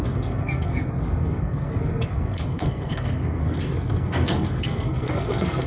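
Light scattered clicks and scratches on wood from a parrot shifting about inside a wooden nest box, over a steady low hum.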